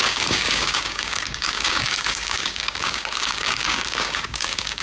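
Plastic packaging crinkling and rustling as it is handled and folded, a steady run of small crackles.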